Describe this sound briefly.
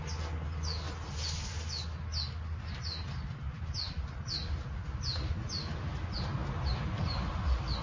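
A bird chirping over and over.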